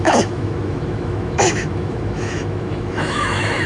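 A baby makes two short sounds that drop in pitch, about a second and a half apart, then a longer breathy noise near the end, while sucking on a cold popsicle.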